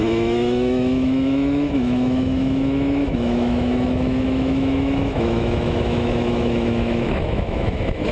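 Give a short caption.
Husqvarna WR300 two-stroke single-cylinder motorcycle engine at racing speed, heard from on board: it revs up and steps down in pitch at each gear change, again and again, and falls away when slowing for corners, over a steady rush of wind.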